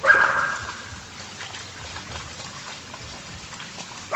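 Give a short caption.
A dog barks.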